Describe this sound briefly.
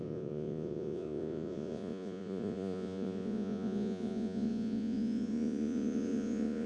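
Diesel Ford Super Duty pickup's engine at full throttle, pulling a weighted sled.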